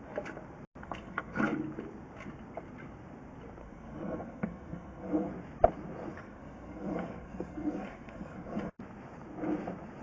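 Drain-inspection camera push rod being pulled back out of a pipe: irregular soft knocks and rattles over a steady hiss, with one sharp click about five and a half seconds in.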